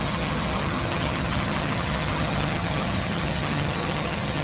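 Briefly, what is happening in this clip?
Large band sawmill running and ripping a slab from a suar log: a steady, loud mechanical drone with a deep hum.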